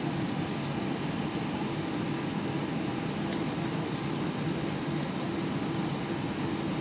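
Steady drone of an Airbus A319 cabin while the airliner taxis: jet engines at low power and cabin air, an even hum without changes.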